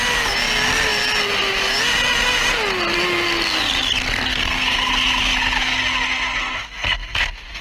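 Whine of an Arrma Typhon RC drag car's Castle 1717 brushless motor and drivetrain at full speed, mixed with rushing wind. The pitch holds, then falls away about halfway through as the car slows after the pass. A few sharp knocks come near the end.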